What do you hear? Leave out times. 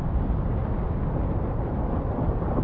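Distant glacier calving: a steady low rumble from a collapsing ice front, with wind on the microphone.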